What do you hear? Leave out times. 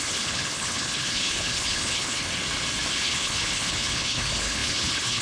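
Blended garlic and bandhania (culantro) frying in hot oil in a pot, giving a steady, even sizzle.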